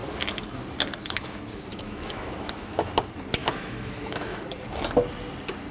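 Scattered light plastic clicks and crackles, irregular and a few a second at most, as corrugated plastic conduit is handled and worked over a transmission cooler hose.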